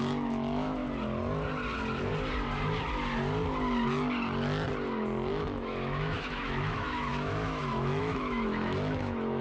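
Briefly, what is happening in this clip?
Car doing a burnout: the engine revving hard, its pitch rising and falling over and over, with tires squealing and skidding.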